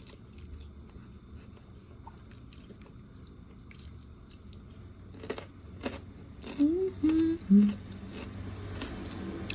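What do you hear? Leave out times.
Close-up eating sounds of a person eating smoked fish and rice by hand: chewing and small sharp mouth and finger clicks scattered throughout. A couple of short hums.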